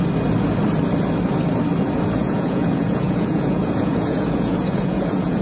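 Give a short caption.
Tank driving, its engine and tracks running steadily and loudly.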